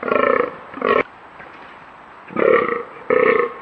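Fallow deer buck groaning in the rut: four deep, belch-like groans in two pairs, the second of the first pair short.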